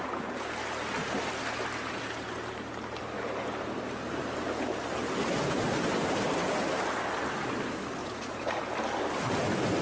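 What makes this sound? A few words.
sea waves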